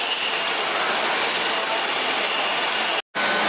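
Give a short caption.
GWR diesel multiple units and bi-mode trains running past at a station platform: a loud steady rumble and hiss.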